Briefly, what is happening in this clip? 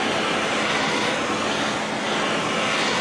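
Hand-held MAPP gas torch burning steadily, its flame played on a cast steel axle differential housing to post-heat a weld so that it cools slowly and evenly without cracking.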